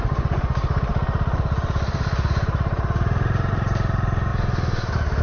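Bajaj Dominar 400's single-cylinder engine running steadily at low speed under light load, with a fast, even firing pulse, as the motorcycle rides over a rough, stony dirt track.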